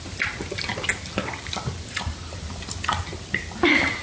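A minipig chewing pineapple chunks, quietly, with faint irregular clicks of its mouth. A brief louder sound comes near the end.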